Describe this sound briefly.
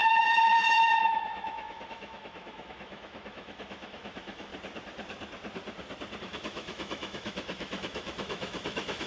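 Two GWR 4-6-0 steam locomotives double-heading, led by Hall class 6990 Witherslack Hall.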